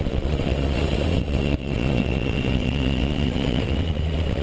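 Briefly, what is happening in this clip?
Triumph Tiger 800 XC's three-cylinder engine running while riding, its pitch rising and falling as the rider works the throttle through the bends, over a heavy rush of wind and road noise on the bike-mounted microphone.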